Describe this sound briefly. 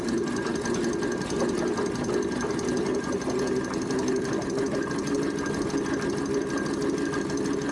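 Steam traction engine under way, running steadily with an even mechanical sound and a faint steady high tone over it.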